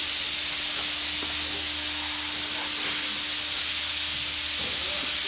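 Steady hiss with a low hum underneath and a faint steady tone that drops out near the end: room tone and recording noise.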